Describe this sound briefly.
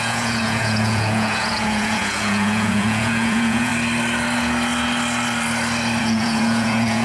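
Holden VR Commodore's 3.8-litre Buick V6 held at high revs during a burnout, with the rear tyres spinning and squealing. The engine pitch stays steady.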